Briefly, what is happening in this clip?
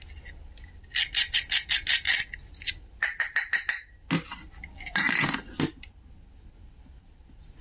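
Toy cutting fruit being sliced: the hook-and-loop pads holding the plastic fruit halves rip apart in repeated short tears, each a run of rapid ticks. Between the tears come taps and clacks of the plastic pieces and the wooden toy knife on a wooden board.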